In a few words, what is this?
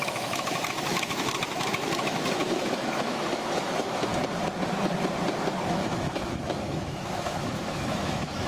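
miniature train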